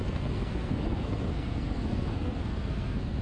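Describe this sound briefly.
Steady rush of wind and tyre noise from a car cruising at expressway speed, heaviest in the low end, with wind buffeting the microphone.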